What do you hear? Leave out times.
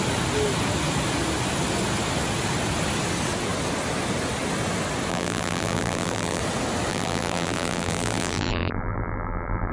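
Steady rush of water pouring down a cascade waterfall.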